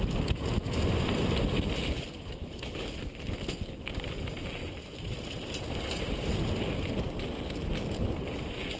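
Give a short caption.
Wind buffeting a GoPro microphone and the tyres and frame of a mountain bike rumbling and rattling down a dirt trail, with a few sharp clicks.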